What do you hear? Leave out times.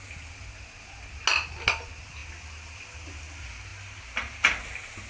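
A metal utensil clinking against a cooking pot and a ceramic plate.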